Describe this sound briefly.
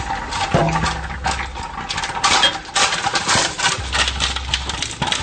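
Twin-shaft shredder running with a steady motor whine, its cutter discs cracking and crunching irregularly as they bite into a soft plastic toy ball, with occasional heavier thuds.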